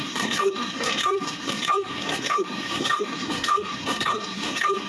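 Old Ruston Hornsby stationary diesel engine running slowly and evenly, with a regular beat of about one and a half strokes a second and a sharp knock at each stroke.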